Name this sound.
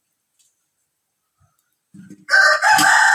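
rooster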